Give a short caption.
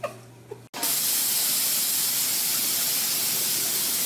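A few short cries falling in pitch.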